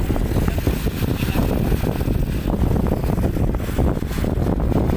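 Wind buffeting the microphone: a loud, low rumble that flutters unevenly and never lets up.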